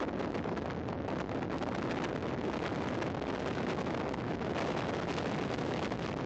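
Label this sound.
wind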